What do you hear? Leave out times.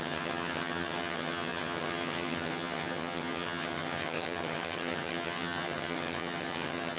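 Steam jetting from a volcanic fumarole.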